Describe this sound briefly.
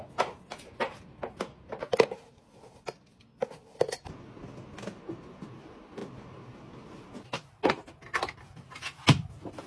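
Water spraying from a kitchen tap over bowls and plates as they are rubbed clean.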